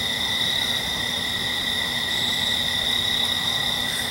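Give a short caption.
Steady night chorus of crickets, a continuous high trill that does not change.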